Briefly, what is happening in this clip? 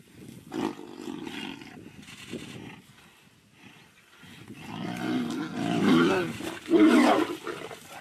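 Tigers fighting, with repeated loud bouts of roars and snarls.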